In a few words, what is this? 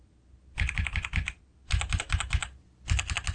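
keyboard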